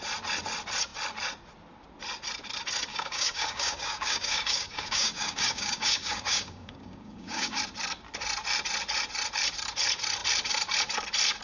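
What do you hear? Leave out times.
Hook tool cutting the inside of a green-wood bowl on a pole lathe.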